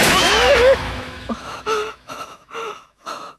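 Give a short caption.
A man whimpering and crying in terror.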